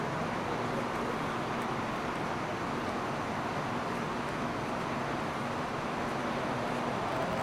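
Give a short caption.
Steady rush of a clean room's air-handling system, filtered air blowing continuously, with a faint low hum underneath.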